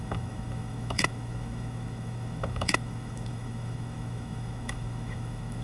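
Two sharp computer-mouse clicks about a second and a half apart, with a few faint ticks between them.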